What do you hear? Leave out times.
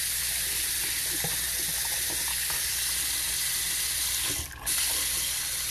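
Tap water running steadily into a sink while a circuit board is washed.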